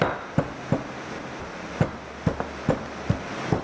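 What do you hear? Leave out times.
Garlic cloves crushed with a stone pestle in a stone mortar.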